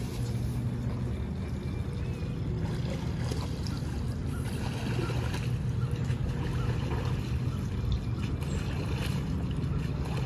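Steady low hum of a motor running.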